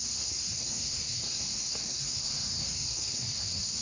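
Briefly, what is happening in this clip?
Steady, unbroken high-pitched buzz of a summer insect chorus.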